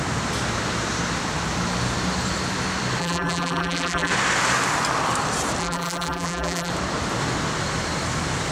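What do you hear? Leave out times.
Road traffic: a steady rush of passing cars and engines.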